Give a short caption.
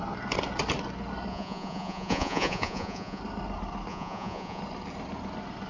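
Portable generator engine running with a steady low hum.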